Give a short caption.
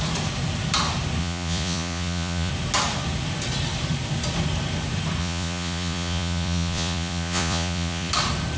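Kitchen work sounds: scattered clinks and knocks of utensils and dishes over a steady low hum.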